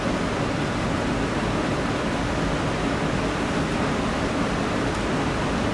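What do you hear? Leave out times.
Steady hiss of room tone with no distinct events.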